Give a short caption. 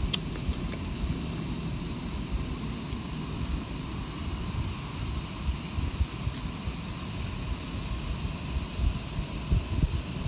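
A steady, high-pitched chorus of insects droning without pause.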